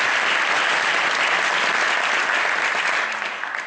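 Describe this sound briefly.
Audience applauding steadily.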